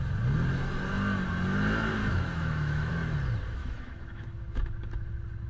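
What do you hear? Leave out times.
Side-by-side ATV engine revving up and dropping back in about four surges as the machine churns through deep mud, losing traction and getting stuck.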